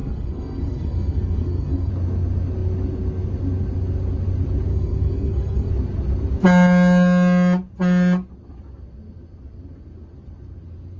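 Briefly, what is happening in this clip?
Mercedes-Benz OH 1626 bus running along a winding road, a steady low engine and road rumble.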